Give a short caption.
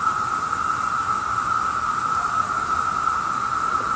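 Chorus of Brood II periodical cicadas (Magicicada): a loud, steady, unbroken drone that holds one even pitch.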